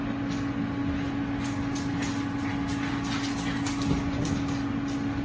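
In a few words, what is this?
appliance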